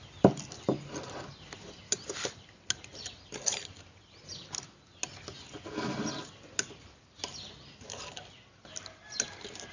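Metal spoon stirring a bowl of watery wood-ash and crushed-eggshell mixture, clinking and scraping against the ceramic bowl in scattered clicks. A short, louder animal call comes about two-thirds of the way through.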